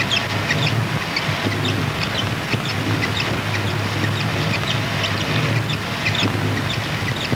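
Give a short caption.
Experimental noise recording: a steady low hum under dense, irregular crackling and clicking.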